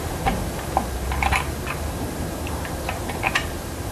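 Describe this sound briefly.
Small metal clicks and ticks as oil pump retaining bolts and lock-tab washers are fitted by hand on the pump flange of an Austin Midget A-series engine block.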